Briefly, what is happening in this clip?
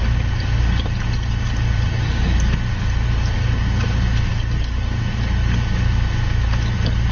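Soup being spooned from a ceramic mug and eaten.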